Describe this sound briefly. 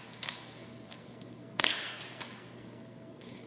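Drill rifles slapped, spun and caught, with boots stamping on a hard floor, during a silent rifle drill: dozens of sharp cracks and clacks at uneven spacing, each with a short echo from the hard-walled hall.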